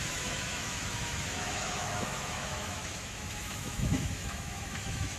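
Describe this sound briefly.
Burning garages giving off a loud, steady hissing rush that starts abruptly.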